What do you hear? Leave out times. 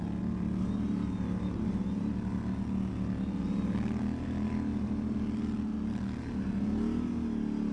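ATV (quad bike) engine running with the throttle rising and falling.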